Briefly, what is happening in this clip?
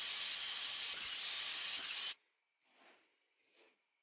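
Workshop dust extractor running with a loud, steady hiss through its hose at a bench drill press while holes are drilled in small wooden blocks.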